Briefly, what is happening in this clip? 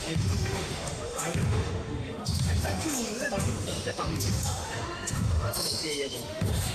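Basketball being dribbled and bounced on a hardwood gym floor during play, repeated irregular bounces ringing in a large hall, with players' voices calling out.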